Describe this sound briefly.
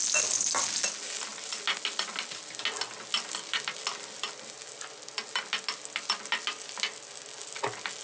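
Metal spatula scraping and tapping against a metal wok, with frequent short strokes, as shallots, garlic and dried chillies are stir-roasted in a little oil.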